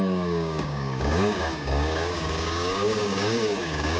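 Yamaha TDR 125's two-stroke single-cylinder engine revving up and down over and over, its pitch rising and falling about five times as the throttle is worked riding off-road.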